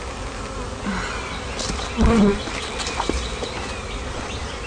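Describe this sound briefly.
Honeybees buzzing steadily over an open hive.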